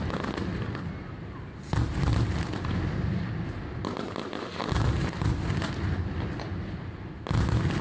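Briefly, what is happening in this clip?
Daytime fireworks display: aerial shells bursting in loud bangs, with quick strings of crackling reports in between.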